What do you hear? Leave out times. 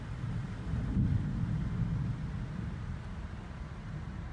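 Heavy thunderstorm rain pounding on a vehicle's roof and windshield, heard from inside the cab, over a steady low rumble.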